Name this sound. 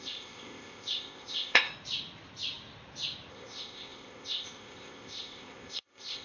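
spatula and wok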